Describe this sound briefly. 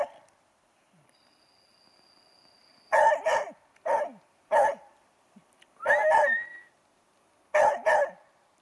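Petit Basset Griffon Vendéen barking: about twenty short barks at an uneven pace.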